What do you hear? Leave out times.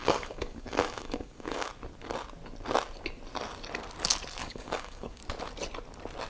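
Crunching and chewing of crisp deep-fried Vietnamese spring rolls (chả giò) wrapped in lettuce and herbs, picked up close on a clip-on microphone: a dense, continuous run of sharp crackly crunches with each bite and chew.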